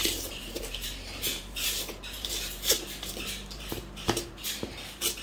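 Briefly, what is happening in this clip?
A knife cutting and scraping through cowhide as the skin is peeled off a cow's head, in many short, irregular strokes.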